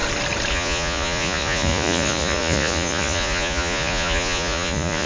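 A thin stream of water from a small tube pouring and splashing over a miniature toy tractor, with a steady high hum underneath from the small electric water pump feeding it.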